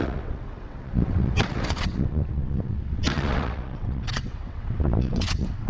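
A .410 pump-action shotgun fires twice at doves, each report a sharp crack, with sharp clacks from the gun being worked in between and afterwards. Wind rumbles on the microphone throughout.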